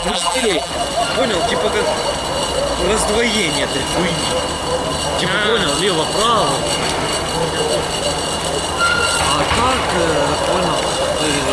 вулиця Торецька, Костянтинівка, Донецька область, Украина - Шум проводов и мат на вечерней улице
Пустая дорога, руины и пустыри. Гудят провода и голоса идущих с работы людей. Оживленный разговор и мат.